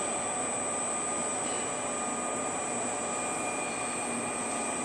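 Electric gear motors of a welding turning roller running steadily, a mechanical hum under a thin, constant high whine.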